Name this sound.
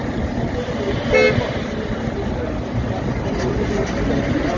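car horn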